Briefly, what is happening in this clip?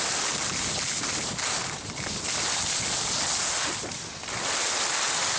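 Wind buffeting the camera microphone together with skis hissing and scraping over packed snow during a downhill run.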